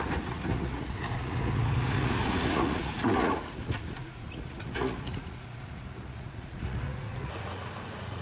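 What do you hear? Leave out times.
Heavy diesel engine of road-building machinery running steadily.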